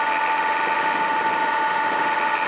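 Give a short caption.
Sport motorcycle's engine running while the bike rides along at around 40 to 50 km/h, heard from the rider's position: a steady, fairly high engine note that eases off and picks up again a few times as the throttle changes.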